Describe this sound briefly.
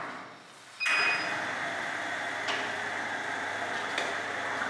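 Automatic glue (perfect) binding machine cycling: a few sharp clunks, a short beep.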